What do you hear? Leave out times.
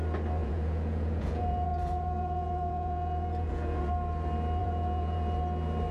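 Diesel engine of a loading machine running steadily, heard from inside its cab.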